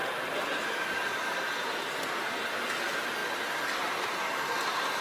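Steady noise of a trade-fair hall around an H0 model railway layout, with model trains running on it. A faint steady whine fades out about half a second in.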